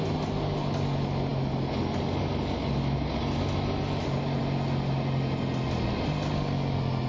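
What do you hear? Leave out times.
Motorcycle engine running at a steady cruise, with wind and road noise.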